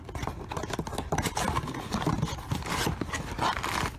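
Small cardboard blind box being handled and opened by hand, its flaps and sides scraping and rustling in a run of quick clicks, with plastic packaging crinkling as the contents are pulled out.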